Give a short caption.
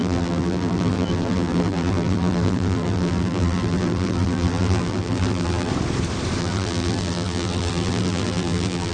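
A boat under way on its motor: a steady low engine hum with water sounds and wind buffeting the microphone.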